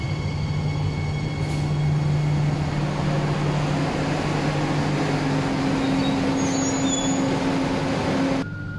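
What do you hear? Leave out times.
A Regio 2N double-deck electric multiple unit runs into the platform, getting louder as it nears, with traction-motor whine and tones that slowly fall in pitch as it slows.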